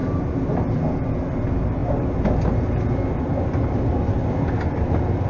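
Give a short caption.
Toden Arakawa Line streetcar running along its track, heard from inside at the driver's cab: a steady rumble of wheels on rail with a low, even hum and a few light clicks.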